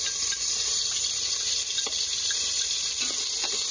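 Garlic, onion and ginger sizzling as they fry in fat rendered from duck skin, a steady hiss with a few light knocks of a stirring utensil.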